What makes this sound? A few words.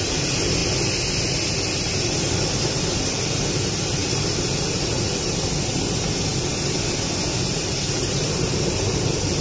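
air blow gun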